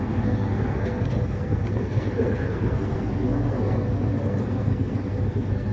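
Boat motor running steadily, a low even hum with a faint haze of water and air noise over it.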